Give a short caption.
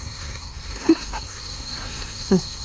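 Steady high-pitched chorus of insects such as crickets.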